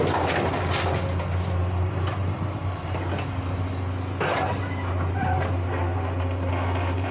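A hydraulic excavator's diesel engine runs with a steady drone. In the first second a load of soil pours from its bucket into a dump truck's steel bed with a loud rushing clatter. About four and a half seconds in, a shorter burst of noise comes as the bucket digs into the soil pile.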